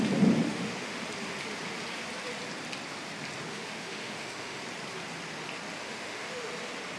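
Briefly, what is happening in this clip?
Steady rain hissing.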